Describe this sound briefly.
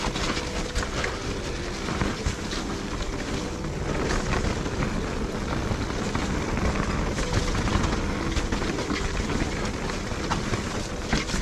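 Electric mountain bike riding over a rough dirt trail: continuous tyre noise with frequent clatters and knocks from the bike, and a faint steady hum underneath.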